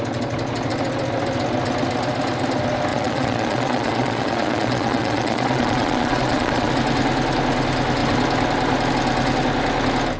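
Serger (overlock machine) running steadily at full speed, stitching elastic onto the edge of a sheet, then stopping suddenly about ten seconds in.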